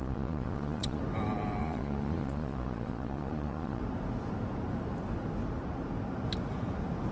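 Steady road and engine rumble heard inside the cabin of a moving SUV, with two faint sharp clicks, one about a second in and one near the end.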